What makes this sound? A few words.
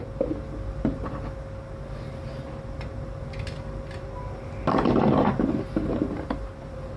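servo motor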